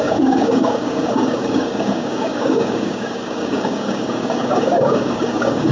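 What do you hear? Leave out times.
Irregular scrapes and knocks of a long board being shifted and lined up on a sliding table saw's carriage, over a steady rushing noise.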